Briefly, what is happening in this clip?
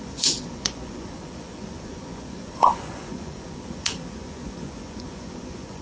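Small plastic bead packets being handled: two short plops with a quick falling pitch.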